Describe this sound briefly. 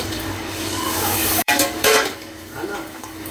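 A spoon stirring and scraping a pot of chicken korma as it fries.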